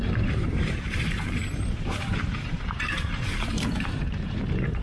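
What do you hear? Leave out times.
Mountain bike ride down a dirt trail, heard from a camera mounted on the bike: tyres rolling over dirt and leaves, with clicks and rattles from the bike over bumps.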